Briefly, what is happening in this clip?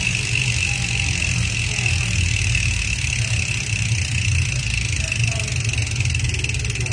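Bicycle rear freehub freewheeling: the ratchet pawls click so fast that they blend into a continuous high buzz.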